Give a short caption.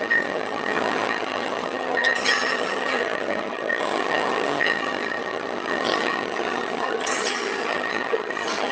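Busy weight-room noise during a heavy barbell back squat set: steady background clamour with voices and a few short sharp knocks or clanks scattered through.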